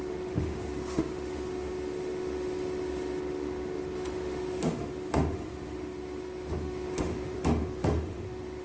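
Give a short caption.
Steel cleaver chopping a large fish into steaks on a plastic cutting board.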